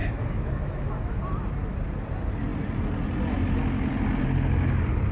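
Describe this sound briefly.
A 4x4 vehicle drives past close by.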